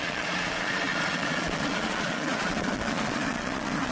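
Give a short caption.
A ute driving past.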